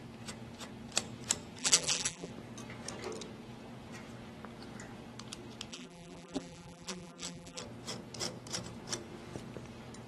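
Light metallic clicks and taps of a small screwdriver working a screw on a typewriter's sheet-metal motor-mount bracket. There is a quick cluster of clicks about one and a half seconds in, then scattered single taps.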